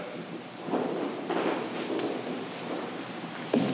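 Steady room noise in a meeting room, a hiss with faint shuffling and rustling and no clear speech.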